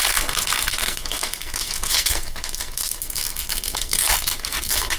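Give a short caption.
A Topps Gypsy Queen trading-card pack's wrapper being torn open and crinkled by hand.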